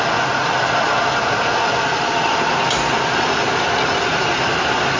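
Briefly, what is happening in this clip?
Clausing gang-head drill press with several heads running at once: a steady whir of the 3/4 HP three-phase motors and spindles, with the spindle bearings on a few heads sounding a little rough, which the seller judges does not affect function.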